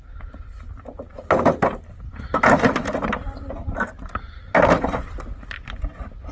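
A handful of separate knocks and thuds, the loudest about four and a half seconds in.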